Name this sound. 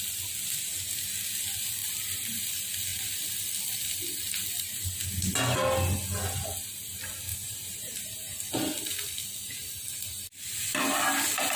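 frying pan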